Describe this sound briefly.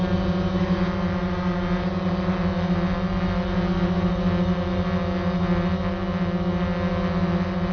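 Small quadcopter drone's propellers and motors humming steadily as it hovers and moves slowly, one even, high buzzing hum with no breaks.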